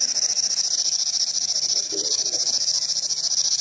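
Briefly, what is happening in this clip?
P-SB11 spirit box sweeping radio frequencies: a steady hiss of static with brief broken snatches of radio sound.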